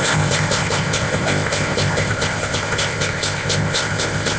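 Suzuki Satria 125cc two-stroke engine, tuned for drag racing and fitted with a YY Pang racing exhaust, idling steadily on the stand, with a sharp regular ticking about seven times a second.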